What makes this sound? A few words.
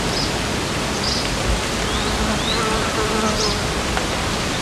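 insect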